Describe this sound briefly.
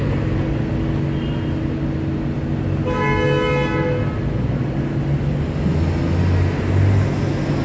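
City traffic ambience with a steady low rumble and hum.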